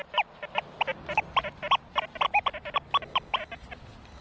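XP Deus 2 metal detector chattering, a rapid irregular run of short chirping tones as the coil sweeps ground thick with buried iron. The tones break off near the end, and a brief low rumble follows.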